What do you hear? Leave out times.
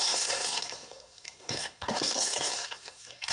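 Chicken strips being mixed by hand in a buttermilk marinade in a bowl: irregular wet strokes.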